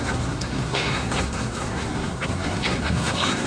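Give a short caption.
Jack Russell terrier playing with a large tennis ball on a dry lawn: faint scattered ticks and rustles of paws and ball on the grass.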